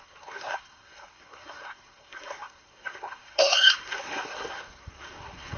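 Water sloshing and splashing in short uneven bursts. About three and a half seconds in there is a brief high-pitched cry, and near the end wind buffets the microphone with a low rumble.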